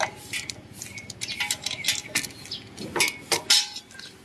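Scattered short clicks and clinks of plastic wire connectors and small metal parts being handled while a generator's voltage regulator is wired in, loudest about three seconds in, over a low steady rumble.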